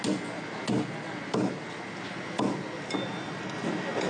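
A blade chopping down onto a wooden chopping block: four sharp chops, the first three about two-thirds of a second apart, then a fainter knock near the end.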